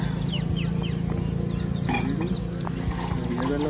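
Outdoor rural ambience: a steady low hum under many short, high bird chirps, with a few rising calls from about halfway through.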